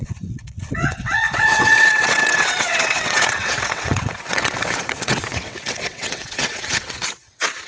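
A rooster crowing once: a few short rising notes, then a long held note that falls away at the end. It is heard over continual rustling and crackling in grass and dry leaves.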